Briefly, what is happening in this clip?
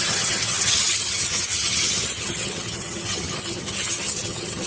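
Adai dosa batter sizzling loudly as it is ladled onto a hot dosa tawa and spread out with the ladle.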